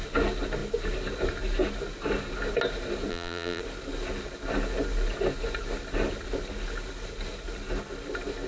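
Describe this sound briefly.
Water rushing and slapping along the hull of a Sunfish sailing dinghy under way, uneven with frequent small splashes.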